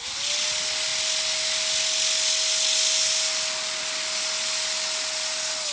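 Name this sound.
balloon pump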